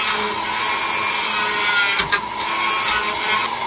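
Small handheld grinder working on the steel chassis frame of a 1976 Airstream Argosy trailer, throwing sparks as it grinds metal. Steady grinding that falters briefly about two seconds in, then carries on.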